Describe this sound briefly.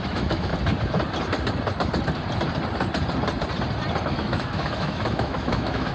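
Narrow-gauge passenger train running along the track: a steady rumble from the carriages, with frequent irregular clicks and clacks from the wheels on the rails.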